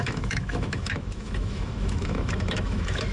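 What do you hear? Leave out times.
Irregular sharp clicks and taps of a hand driver and bit working against the metal of a van's steering column while fitting an ignition switch screw, over a steady low rumble.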